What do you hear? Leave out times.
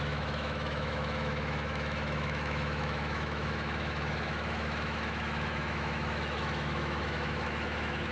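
Powertrac Euro 60 tractor's diesel engine running steadily under load while pulling a disc harrow.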